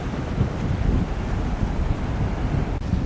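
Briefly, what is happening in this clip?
Ocean surf breaking and washing over a rocky shore, with gusts of wind buffeting the microphone in low, uneven rumbles.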